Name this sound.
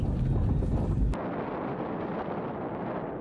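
car engine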